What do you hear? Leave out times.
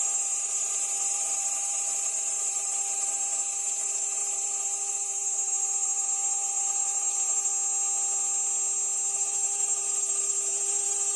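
CNC router spindle spinning a 3 mm carbide endmill at 12,000 RPM, milling half-inch polycarbonate: a steady high whine with a hiss of cutting.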